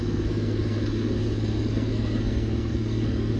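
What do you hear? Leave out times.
Caterpillar 3406 diesel of a Peterbilt 359 tractor unit pulling a heavy load, a steady low drone with no gear changes, heard from the steam engine riding on its trailer.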